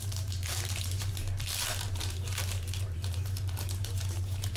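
Trading-card pack wrapper being torn open and crinkled in the hands: a run of crackling rustles with one louder tear about two seconds in. A steady low hum runs underneath.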